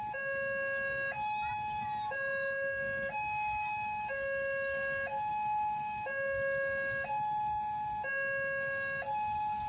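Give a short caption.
Indonesian railway level-crossing warning siren sounding from its pole-mounted loudspeaker.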